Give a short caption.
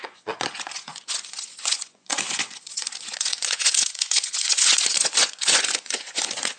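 A Yu-Gi-Oh! booster pack's foil wrapper being crinkled and torn open by hand.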